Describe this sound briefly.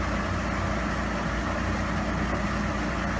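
A machine running steadily: a constant hum with a broad hiss over it, unchanging throughout.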